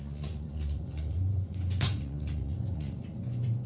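Plastic drink bottle's screw cap being twisted by hand: small clicks and rustles, with one sharp click about two seconds in, over a steady low hum.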